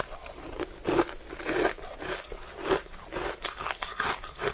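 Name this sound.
ice chewing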